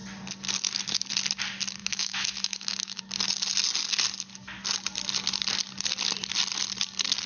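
Clear plastic packaging around phone cases crinkling and crackling as hands handle and unwrap it, starting about half a second in, over a steady low hum.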